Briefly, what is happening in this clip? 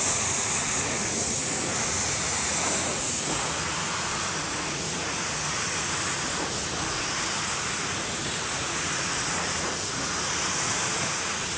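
Gravity-feed spray gun hissing steadily as it sprays primer onto a car fender, with the compressed air flowing through it without a break.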